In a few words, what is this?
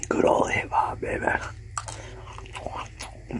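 chewing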